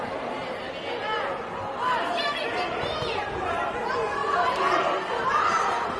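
Several voices talking and calling out over one another in a large hall, with a few high shouts about two to three seconds in.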